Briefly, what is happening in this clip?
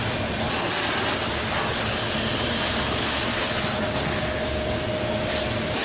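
Belt conveyors and feeders of a multihead weighing and packing line running: a steady mechanical rumble with a constant tone through it, and a few short rattles.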